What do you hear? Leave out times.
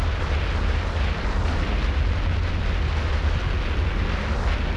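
Wind buffeting the microphone of a camera mounted on a moving car's roof at road speed: a steady, heavy low rumble.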